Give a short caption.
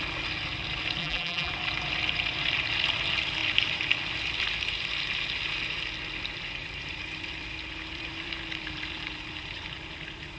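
Nissan Navara NP300's 2.3-litre four-cylinder turbodiesel running at low revs while the pickup creeps over a muddy track, with tyres crackling over wet ground; the sound fades slowly as the truck pulls away.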